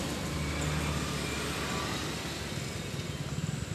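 Road traffic noise with a steady low vehicle engine hum. Near the end it turns into a fast engine putter.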